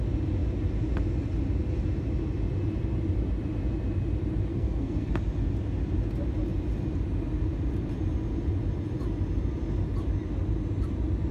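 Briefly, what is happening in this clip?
Steady, loud cabin noise of a jet airliner on descent, heard inside the cabin: engine and airflow noise, deep and unbroken.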